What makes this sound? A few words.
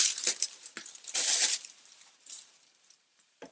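packaging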